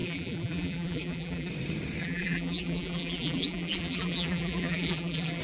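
Small birds chirping in many short, scattered calls over a steady low background rumble.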